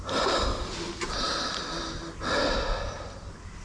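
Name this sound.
breathing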